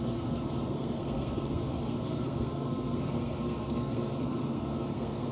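A wet dog being scrubbed by hand in a plastic tub of water, with sloshing and wet rubbing over a steady hum and rushing noise that runs without a break.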